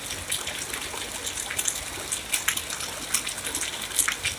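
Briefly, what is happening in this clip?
Steady rain: a continuous hiss of falling water dotted throughout with many sharp, close drop taps.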